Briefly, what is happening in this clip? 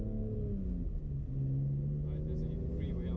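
BMW E46 M3's inline-six engine heard from inside the cabin while driving, over road noise.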